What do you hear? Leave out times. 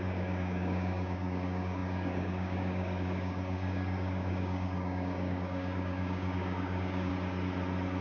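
New Holland T7.210 tractor engine running steadily.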